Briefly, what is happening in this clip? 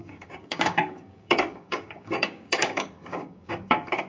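Spanner working a nut on a lawn tractor's threaded linkage rod.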